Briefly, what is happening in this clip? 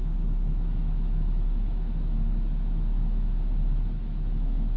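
A 2000 Toyota 4Runner idling through a Flowmaster Super 40 series muffler: a steady, low exhaust drone that holds even.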